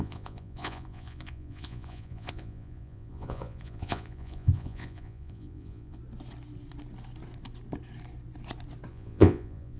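Trading cards being slid into thin plastic penny sleeves and a rigid plastic top loader. Soft plastic crinkling and rustling, with scattered light clicks and one sharper click about nine and a half seconds in.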